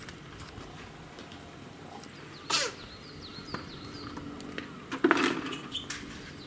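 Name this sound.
outdoor ambience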